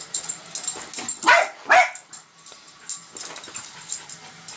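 Small terrier giving two short barks half a second apart, about one and a half seconds in, with scattered light clicks around them.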